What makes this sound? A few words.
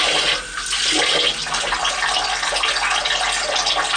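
water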